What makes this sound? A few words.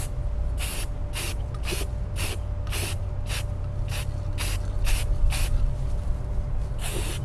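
spray can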